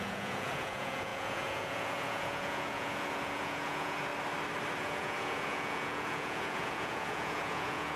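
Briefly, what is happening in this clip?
Truck engine running steadily at a raised idle while loaded by three high-output alternators charging the 16-volt and 12-volt audio systems; the load nearly bogs it, so the idle is kicked up. A steady, dense mechanical noise with a faint whine that slowly rises in pitch.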